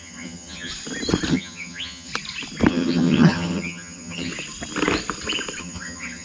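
Dawn chorus of many birds chirping over a steady high insect drone. Three sharp knocks come between about one and a half and three and a half seconds in, the last the loudest.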